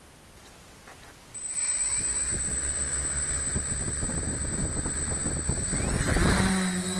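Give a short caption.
Small quadcopter's electric motors.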